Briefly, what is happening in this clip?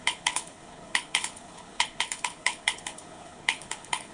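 Computer keyboard being typed on in several short bursts of sharp keystrokes, with pauses between the bursts.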